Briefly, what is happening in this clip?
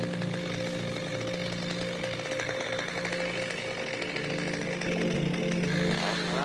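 Small engine running steadily.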